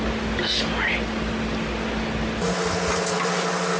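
Steady electrical hum of kitchen background, with a few light clicks and knocks near the end as a cabinet and dishes are handled.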